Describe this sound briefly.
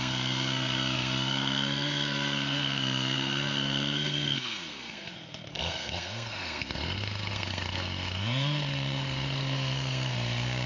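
Redmax two-stroke chainsaw cutting into a standing tree trunk to fell it. It runs at full throttle in three long runs.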